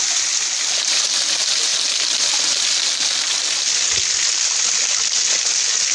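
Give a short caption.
Low-flow waterfall: thin streams of water falling free from a cliff and spattering onto rocks below, a steady splashing hiss without roar. The flow is low because the river is nearly dry.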